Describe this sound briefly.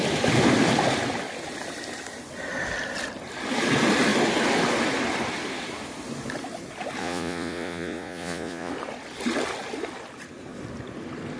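Small waves washing up the sand and drawing back at the water's edge.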